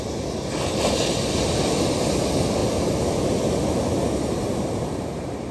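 Sea waves breaking and washing up a shingle beach, swelling about a second in and easing off near the end.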